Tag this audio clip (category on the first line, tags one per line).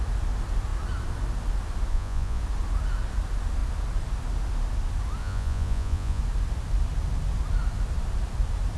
Soundscapes > Nature
soundscape
natural-soundscape
raspberry-pi
field-recording
meadow
nature
alice-holt-forest
phenological-recording